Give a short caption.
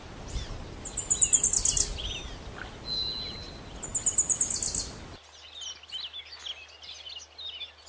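Birds chirping in woodland.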